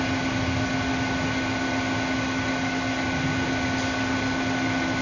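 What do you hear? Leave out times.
Royal Master TG 12x3 centerless grinder running with no part, its main grinding wheel spindle and regulating wheel drive turning: a steady whir with a constant low hum and a faint high whine.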